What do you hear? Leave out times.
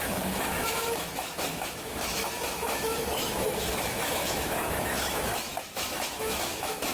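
A freight train of covered hopper cars rolling past close by: a steady loud rumble of steel wheels on rail, with rapid clicking over the rail joints and short squeals now and then.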